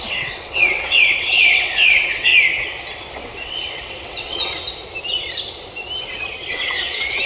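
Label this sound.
bird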